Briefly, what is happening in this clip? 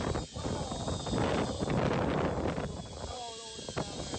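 Loud, steady rush of wind buffeting the microphone during a fast zipline ride, broken by a few short vocal exclamations.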